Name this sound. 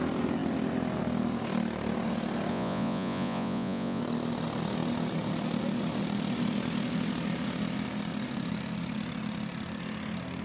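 kart engine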